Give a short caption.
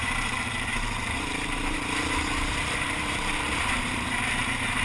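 Enduro motorcycle engine running as the bike rides a rough gravel track, heard from a helmet-mounted camera, its note stepping up and down with the throttle.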